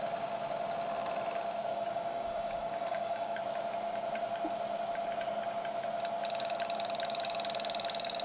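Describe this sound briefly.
Milling machine spindle running at about 1100 rpm with a corner rounding end mill taking a light hand-fed roughing pass along the top edge of an aluminum part.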